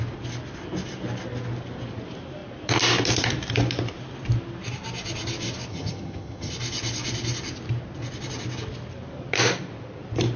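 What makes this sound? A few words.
marker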